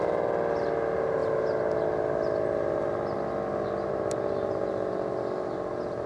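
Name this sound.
siren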